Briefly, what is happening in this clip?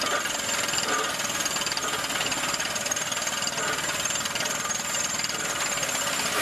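Down-the-hole drill rig boring into rock: steady rapid percussive hammering with a hiss of compressed air.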